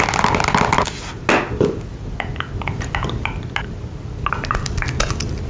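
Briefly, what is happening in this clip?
Close-miked ASMR handling sounds of skincare and makeup.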